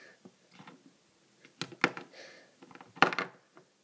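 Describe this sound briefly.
Small plastic toy figures being handled and knocked on a carpeted floor: a dozen or so irregular clicks and knocks.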